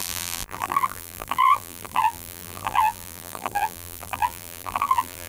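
Guinea pigs making short, soft squeaks, about two a second, each a brief pitched call that bends down at the end. Before them, a second of hissy outdoor noise cuts off abruptly.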